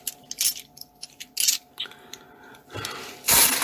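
UK £2 bimetallic coins clicking against one another as they are handled and sorted by hand, a few short separate clinks. About three and a half seconds in, a louder rustle of the plastic coin bag takes over.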